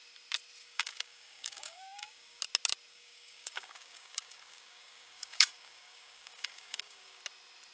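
Irregular small clicks and taps of plastic quadcopter propeller blades and small parts being handled and pressed onto the motor shafts, the sharpest knocks about two and a half and five and a half seconds in. A brief rising squeak, like plastic rubbing, about one and a half seconds in.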